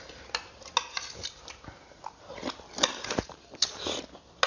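Spoons and forks clinking and scraping against plates as people eat, a string of irregular light clicks.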